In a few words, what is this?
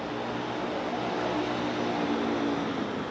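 caster board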